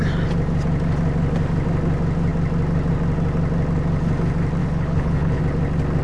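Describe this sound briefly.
Safari vehicle's engine running steadily on a game drive.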